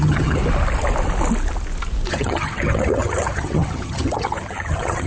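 Canoe paddle strokes in still water: the blade dipping and pulling with splashing and dripping, swelling with each stroke.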